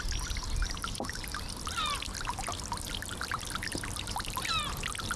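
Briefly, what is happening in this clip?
Small waves lapping and trickling against shoreline rocks and the hull of a resting RC catamaran.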